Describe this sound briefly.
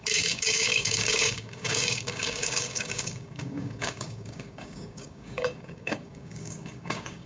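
Dried cardamom pods handled and poured from a packet into a plastic spice jar: scattered light clicks and rattles of pods hitting plastic.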